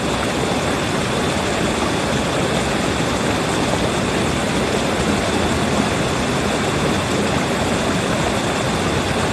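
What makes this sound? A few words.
stream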